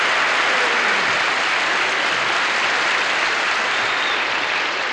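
Large audience applauding steadily, easing off slightly toward the end.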